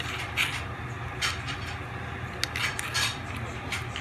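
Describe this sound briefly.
Steady low hum of restaurant room noise, with scattered light clinks and taps of dishes and cutlery.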